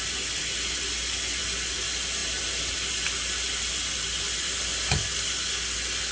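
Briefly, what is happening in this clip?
Water running from a kitchen tap into a stainless steel sink.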